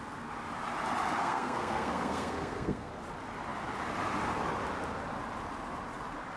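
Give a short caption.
Street traffic: cars driving past.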